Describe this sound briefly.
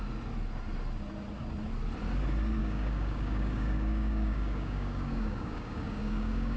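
Car engine revving up and easing off again and again as the car crawls over a rough, rain-damaged dirt road, over a heavy low rumble from the car.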